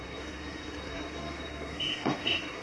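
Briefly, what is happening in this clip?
A punctured scooter wheel knocking and clacking on a concrete floor as it is handled.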